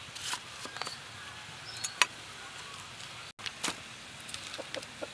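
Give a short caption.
A hen clucking.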